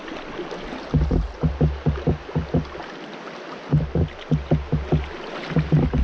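Water slapping against a kayak hull in quick, uneven hollow knocks that come in runs with short pauses, over a steady hiss of moving water.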